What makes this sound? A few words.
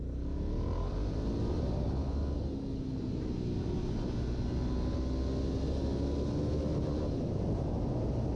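motorcycle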